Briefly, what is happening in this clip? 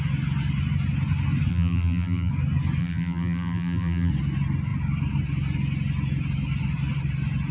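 Steady low drone of distant motor traffic, unbroken, with a couple of faint ticks.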